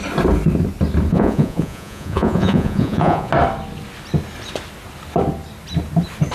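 Spare wheel and tyre being worked onto the hub by hand: irregular knocks and scrapes as the alloy rim bumps and slides against the wheel studs while its holes are lined up.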